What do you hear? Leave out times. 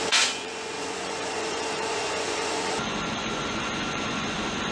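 Handheld sander rubbing over a steel plate, in several stretches that change abruptly.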